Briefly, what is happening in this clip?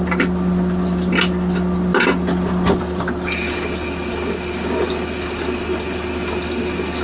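Dishwasher running through its wash cycle.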